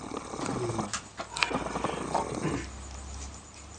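A man's low, rough growling and grunting, in a trance as a medium in a spirit-possession ritual. It goes irregularly for about three seconds, with a couple of sharp clicks, then dies down.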